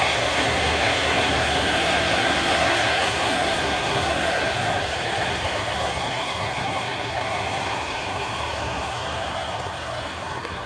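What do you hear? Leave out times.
HOT3500 series diesel railcar running past.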